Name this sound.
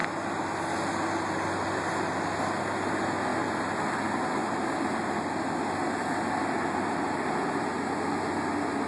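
tractor engine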